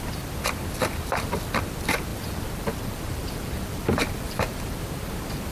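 Common pheasant pecking at birdseed: a series of short, sharp taps in two irregular clusters, the loudest about a second in.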